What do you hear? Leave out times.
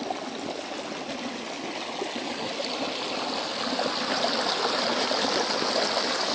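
Shallow, rocky stream of water running and rippling over stones.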